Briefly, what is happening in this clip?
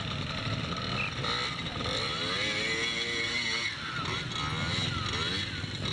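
Small youth trials motorcycle's motor revving as it is ridden over obstacles.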